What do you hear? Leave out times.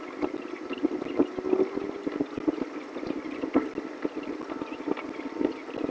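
Driving noise heard from inside a moving car: a steady drone with many small rattles and clicks.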